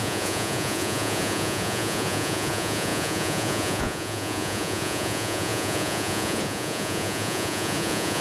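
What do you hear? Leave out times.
Ford Ranger pickup's engine idling steadily, with a constant low hum under a broad hiss.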